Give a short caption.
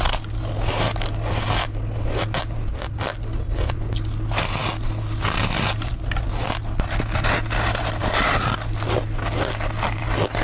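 Biting and chewing packed freezer frost: dense, rapid crunching and crackling that goes on without a break, over a steady low hum.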